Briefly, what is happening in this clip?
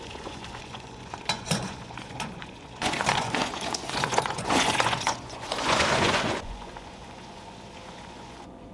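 Hissing, bubbling water in a stainless saucepan on the stove, with light metal clinks.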